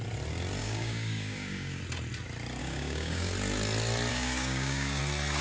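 Pit bike engine revving hard. Its pitch dips briefly, then climbs steadily for several seconds, typical of a bike held on the throttle for a burnout.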